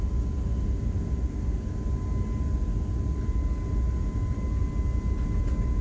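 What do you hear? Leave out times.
Airbus A321neo cabin noise during takeoff and climb-out: a loud, steady low rumble of engines and airflow.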